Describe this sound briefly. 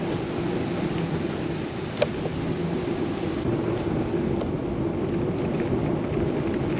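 Steady rushing noise of road and wind, with a low droning hum that comes and goes and a few sharp clicks.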